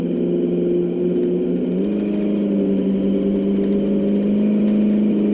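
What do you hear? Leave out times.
Electric motor and gear drivetrain of a Traxxas TRX-6 6x6 RC crawler whining steadily as it crawls through loose sand.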